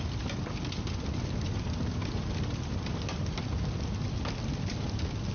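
Steady rain ambience: an even hiss over a low rumble, with scattered sharp drops ticking through it.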